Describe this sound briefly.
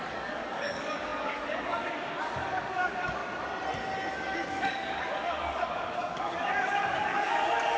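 Futsal game in an indoor sports hall: the ball being kicked and bouncing on the court, with echo, under players' and spectators' shouting voices.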